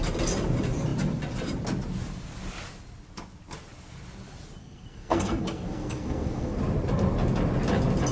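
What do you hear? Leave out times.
A 1982 Schindler traction elevator car in travel, with the up arrow lit: a loud, steady, noisy ride sound with scattered clicks.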